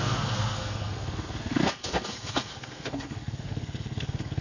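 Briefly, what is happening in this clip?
A vehicle engine running loud and revving.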